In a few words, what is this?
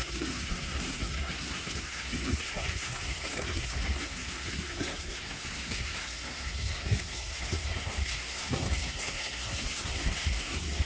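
fountain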